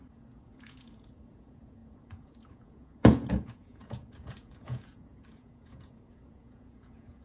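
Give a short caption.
Ground-meat filling being moved from a metal mixing bowl into a glass bowl lined with softened cabbage leaves.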